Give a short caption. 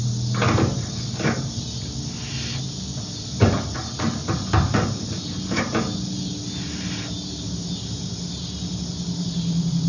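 Small plastic bubble bottle and wand being handled, giving about eight scattered light clicks and knocks, over a steady chorus of crickets or other insects.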